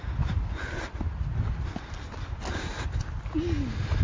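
Footsteps on a grassy dirt track, a few scattered soft steps over a steady low rumble of wind on the phone's microphone.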